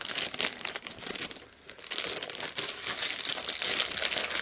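Clear plastic bag crinkling and rustling as it is handled and pulled open, with a short lull a little before two seconds in and denser crinkling after it.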